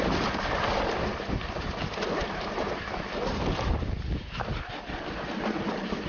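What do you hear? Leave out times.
Mountain bike being ridden over a rough trail: tyres rumbling and the bike rattling with many small knocks, while wind buffets the microphone.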